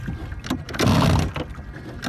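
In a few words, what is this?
engine starting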